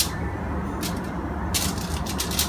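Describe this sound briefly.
Aluminium foil crinkling and crackling in irregular bursts as raw ribs are handled on a foil-lined baking tray.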